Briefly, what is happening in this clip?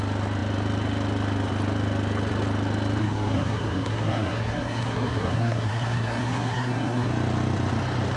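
ATV engine running steadily at cruising speed while riding along a gravel track, its low note holding nearly constant.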